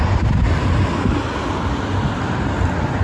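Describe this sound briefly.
Wind buffeting the microphone outdoors.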